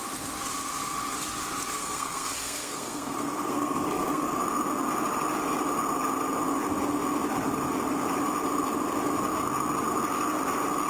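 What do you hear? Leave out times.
Hwacheon VT 4500 vertical turning lathe taking a heavy 18 mm-deep cut at 1.2 mm/rev on an SM490A steel ring.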